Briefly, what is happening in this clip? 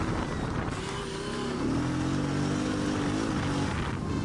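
Off-road buggy engine running under throttle on a dirt track, its pitch rising and falling as the throttle changes.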